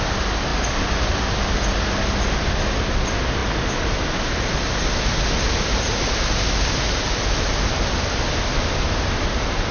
pine forest in Hel. roaring sea and some birds
Wladyslawowo, Poland, 14 August 2014, 19:20